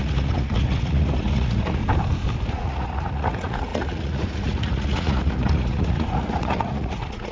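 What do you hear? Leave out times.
Mountain bike running down a rough trail: wind buffets the microphone over a steady low rumble, with many scattered clicks and knocks from the tyres and bike over rocks.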